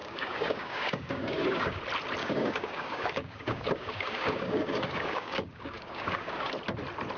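Kayak paddling in choppy lake water: the paddle blades splash and water sloshes against the kayak in an irregular run.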